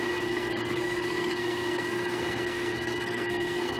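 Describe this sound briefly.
John Deere X738 garden tractor's engine running steadily, a constant hum with a higher whine over it.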